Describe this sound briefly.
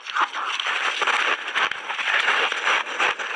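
Close-miked crunching and chewing of frozen ice rolls: a steady run of crisp, crackling crunches as the ice is bitten and ground between the teeth.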